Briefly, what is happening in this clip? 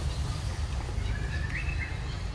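Outdoor forest ambience.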